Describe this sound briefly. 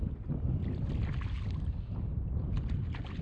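Wind buffeting the microphone in a steady low rumble.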